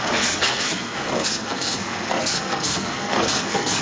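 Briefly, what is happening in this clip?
Automatic three-sided two-wire crimping machine (WPM 038F) running steadily through its cycle.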